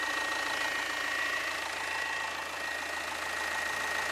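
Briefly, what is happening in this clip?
Citroën C5 engine idling, with a steady high whine from the Hydractive suspension pump priming itself and self-bleeding the hydraulic system.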